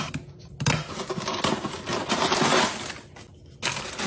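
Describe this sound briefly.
Packaged snack pouches crinkling and clicking as they are handled and dropped into a clear plastic bin, with a cardboard box rustling.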